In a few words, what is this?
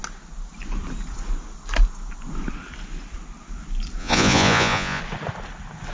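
shotgun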